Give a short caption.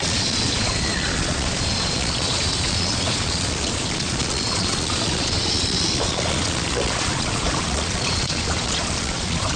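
Heavy rain falling steadily onto a pond and the surrounding leaves: a dense, even hiss with scattered sharper drop clicks.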